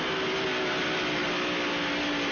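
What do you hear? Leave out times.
Ferrari 2500 Grand Prix car's Lancia-derived eight-cylinder engine at racing speed, its pitch climbing and dropping back again and again as it is driven hard.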